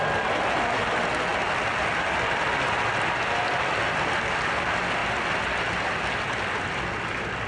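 Large audience applauding, a steady wash of clapping that eases off slightly toward the end.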